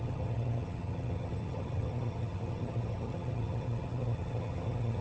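Ko-max Silence CAM 200 dental dust-extraction unit running steadily: a constant low hum with an even rush of air.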